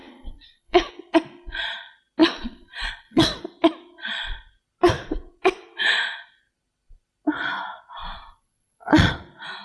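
A person coughing over and over, in short separate coughs one after another, with a pause of about a second just past halfway.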